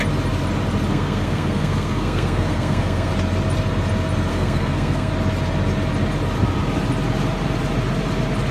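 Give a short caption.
Massey Ferguson 5610 tractor's diesel engine running steadily under load, heard from inside the cab while it pulls a John Deere 468 round baler through hay. A steady whine sits over the engine, with a few faint ticks.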